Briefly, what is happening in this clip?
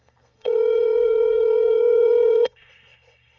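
Telephone ringback tone, the ringing a caller hears while a call rings through.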